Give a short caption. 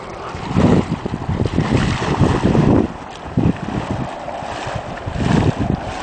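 Water splashing and churning as a paddle ski is hand-paddled through shallow water with a dog swimming close behind.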